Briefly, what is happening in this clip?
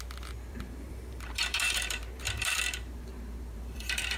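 A solid fiberglass bowfishing arrow rattling and clinking against the metal frame of a homemade full-containment roller arrow rest as the bow is tipped this way and that. The light metallic clatter comes in four short flurries.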